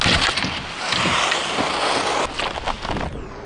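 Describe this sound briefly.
Skis scraping over packed snow and sliding along a box rail in a snow park, with several sharp clacks and knocks.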